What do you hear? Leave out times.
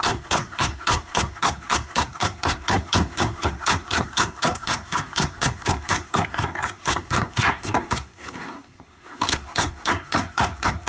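Chef's knife chopping celery stalks on a wooden cutting board.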